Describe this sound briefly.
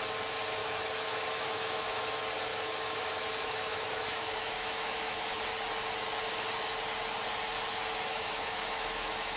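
Corded electric drill running at a steady speed, spinning a reel to wind kite string onto it: an even motor whine that holds one pitch throughout.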